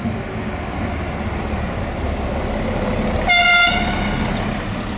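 Neoplan coach driving past, its engine and road noise growing louder and then fading, with one short horn toot about three and a half seconds in.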